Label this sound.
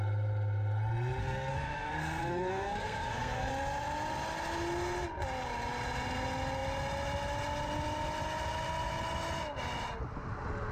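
car exhaust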